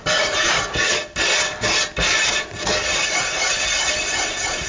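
Half a potato scrubbing coarse salt around the inside of a cast iron skillet: a gritty, rasping rub in quick back-and-forth strokes, the salt working as an abrasive on baked-on residue.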